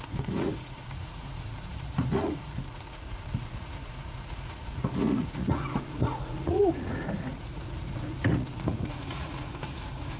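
Food frying in a pan with a steady sizzle. A few sharp knocks of a knife on a chopping board come through as a pepper is cut into strips.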